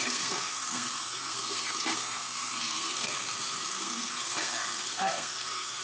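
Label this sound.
water tap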